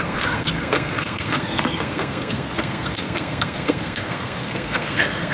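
Irregular crisp clicks and crunches of someone chewing food, a few a second.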